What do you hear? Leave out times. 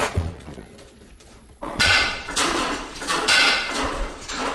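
Metal tools and scooter parts knocking and clanking on a workshop bench.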